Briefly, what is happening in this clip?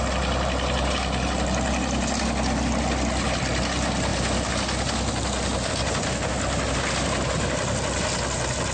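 1958 Fordson Dexter's three-cylinder diesel engine running steadily as it tows a McCormick reaper and binder, with the binder's mechanism clattering.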